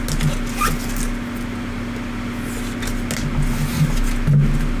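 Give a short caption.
Trading cards handled by hand: scattered light clicks, taps and slides as cards are picked up, shuffled and set down on the table.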